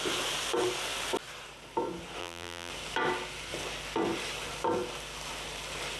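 Marinated beef sizzling in oil as a wooden spoon stirs it with fried onions in a large metal pot, the meat being seared and browned. A steady frying hiss, with the spoon knocking against the pot about seven times, each knock ringing briefly.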